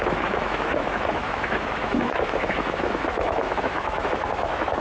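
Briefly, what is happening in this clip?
Horses' hooves clopping irregularly on hard, stony ground as the horses move about and walk off, over the steady hiss of an old film soundtrack.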